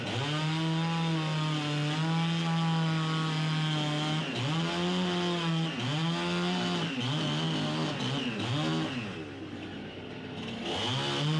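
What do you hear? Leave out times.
Chainsaw running loudly, its engine pitch holding steady.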